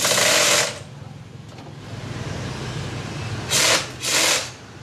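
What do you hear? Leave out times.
A small engine running steadily, broken by five short, loud bursts of hiss.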